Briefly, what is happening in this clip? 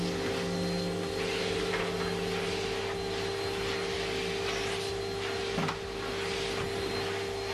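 Numatic Henry cylinder vacuum running with a steady motor hum.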